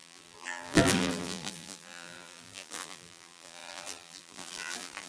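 A heavy wooden thud about half a second in, then a few lighter knocks: a log landing on and shifting against the steel bed of a portable sawmill.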